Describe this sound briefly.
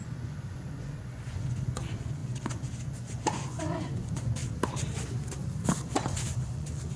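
Tennis rally.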